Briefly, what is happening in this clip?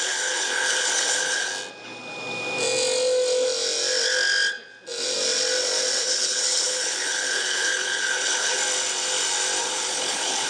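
Wood lathe running while a hand-held turning tool cuts a spinning closed-end pen blank: a steady rough shaving noise over a constant high whine.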